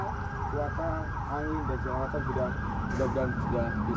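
A siren wailing in a fast rising-and-falling yelp, about two to three sweeps a second, held at a steady level.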